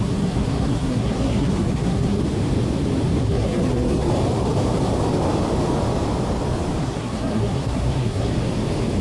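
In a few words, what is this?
ocean waves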